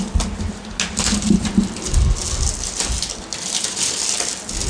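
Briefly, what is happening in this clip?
Plastic shrink wrap crinkling and tearing as it is peeled off a sealed cardboard box of trading cards, with scattered sharp clicks from the box being handled.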